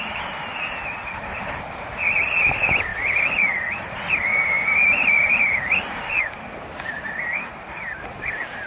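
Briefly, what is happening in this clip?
A person whistling a wavering tune in short, rising and falling phrases with gaps between them, over a steady rush of wind and water.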